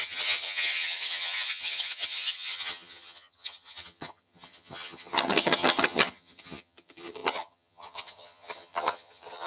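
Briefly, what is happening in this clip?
Printed plastic wrapper crinkling and tearing as it is peeled off a hard plastic capsule ball, a dense, crackly rustle.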